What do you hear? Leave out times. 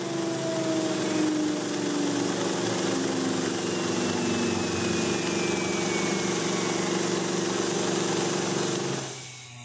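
High-speed CNC router spindle running, with a steady mechanical whine while a carbide end mill cuts 5 mm aluminium plate.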